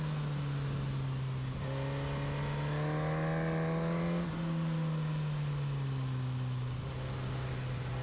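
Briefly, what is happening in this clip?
Suzuki GSX-S1000's inline-four engine pulling and easing off in turn, its pitch rising and falling over and over through a run of bends.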